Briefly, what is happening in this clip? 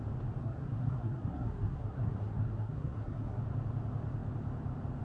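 Car driving steadily at about 25 to 30 mph, a low steady hum of engine and road noise heard from inside the cabin.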